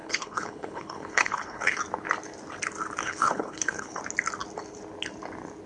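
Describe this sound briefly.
A kitten's paws tapping and scratching at a smartphone screen.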